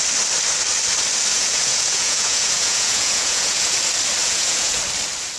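Water pouring onto and spilling off a large wooden water wheel of about 21 feet with 48 buckets, fed from a flume: a steady rushing splash that fades out near the end.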